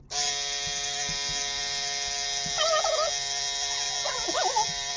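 Electric hair clippers switched on about half a second in and running with a steady buzzing hum.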